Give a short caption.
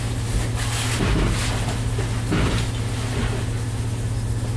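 Inside a Class 507 electric multiple unit standing at the platform: a steady low hum from the onboard equipment.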